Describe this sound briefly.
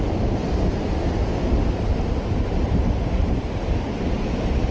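Ocean surf washing steadily onto a sandy beach, with wind noise on the microphone.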